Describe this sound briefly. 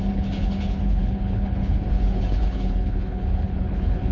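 Scania Irizar i4 coach's engine pulling at road speed, heard from inside the cabin: a steady engine note over a deep rumble from the road.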